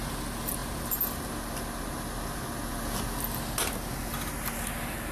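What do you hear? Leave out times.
Keys jingling and clicking in the trunk lock of a 1955 Chevrolet Bel Air.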